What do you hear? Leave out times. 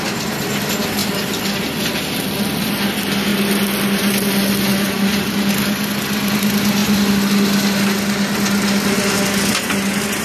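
John Deere 2038R compact tractor mowing with a 6-foot Frontier RC2072 bush hog.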